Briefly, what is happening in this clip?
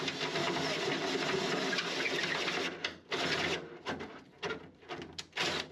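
Cordless drill running under load into timber framing.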